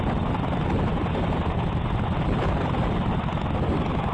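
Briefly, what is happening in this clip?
CH-47 Chinook tandem-rotor helicopter hovering low overhead, its rotors and turbine engines loud and steady.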